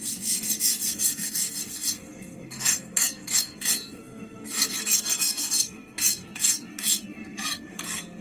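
Steel file drawn across the edge of a freshly hardened medium-to-high carbon steel knife blade, in a rapid series of short rasping strokes grouped in runs with brief pauses. This is a file test of the quenched blade, which the smith judges hard.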